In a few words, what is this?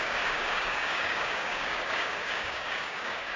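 applause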